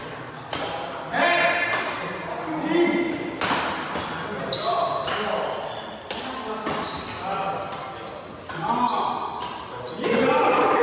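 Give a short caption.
Doubles badminton rally in a large echoing hall.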